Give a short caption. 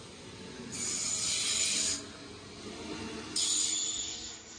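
A DB Class 1440 electric multiple unit (Alstom Coradia Continental), several units coupled, running past close by: steady rumble of wheels on the rails.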